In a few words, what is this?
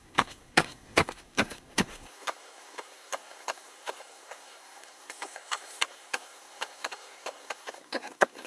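digging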